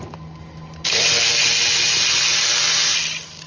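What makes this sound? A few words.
air ratchet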